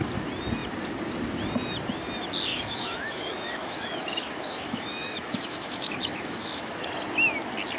Kirkby Stephen, UK - Lapwings and Skylarks
Sunny mid-May afternoon on Smardale Fell. Handheld Telinga into SD MixPre 10T.
North West England, England, United Kingdom, 18 May, ~16:00